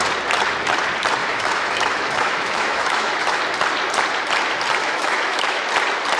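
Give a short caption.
A large crowd applauding.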